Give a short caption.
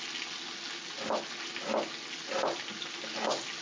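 Kitchen knife dicing an onion on a wooden cutting board.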